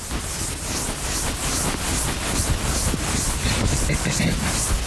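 Chalkboard eraser wiping across a blackboard in repeated back-and-forth strokes: a rhythmic swishing, about two to three strokes a second.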